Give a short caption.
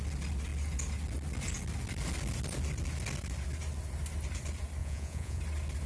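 Vehicle driving on an unpaved dirt road, heard from inside: a steady low rumble with scattered rattles and knocks from the rough surface.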